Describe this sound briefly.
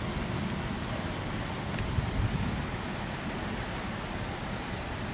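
Heavy cyclone rain falling steadily as a dense, even hiss.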